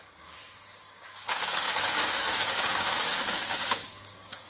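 Carton taper (case sealer) running a carton through: the drive motor's low hum starts just after the beginning, then about two and a half seconds of loud, even noise as the carton is driven through the machine, ending with a sharp click.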